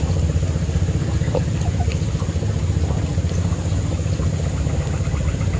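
Small boat engine idling steadily, a low, fast, even pulsing.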